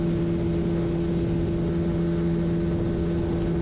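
Motorboat engine running steadily at constant revs: an even hum over a low rumble.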